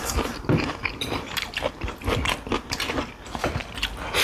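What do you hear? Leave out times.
Eating sounds: people chewing and biting food, with many irregular small clicks and crunches.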